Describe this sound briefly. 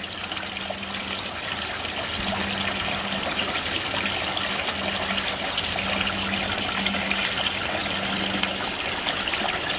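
Water pouring steadily from a terracotta urn's spout and splashing into a garden fish pond, the pond pump's return flow.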